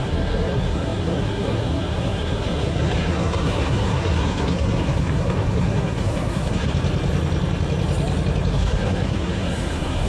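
Fishing boat's diesel engine running steadily as the boat passes close, with a fast even beat and water rushing at the bow. The engine beat grows louder from about three and a half seconds in and eases shortly before the end.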